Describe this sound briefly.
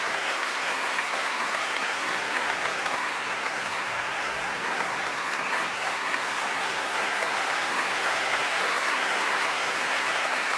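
A concert-hall audience applauding steadily, a dense even clapping.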